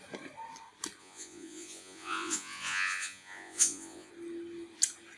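Wooden chopsticks clicking sharply a few times against each other and a metal plate while picking up strands of rice paper salad, with soft chewing sounds in between.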